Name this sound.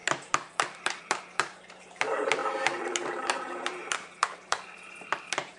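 toy dinosaur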